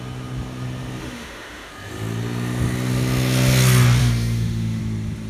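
Motor scooter engine running as it approaches, growing louder and passing close by about three and a half seconds in with a rush of noise, then fading away.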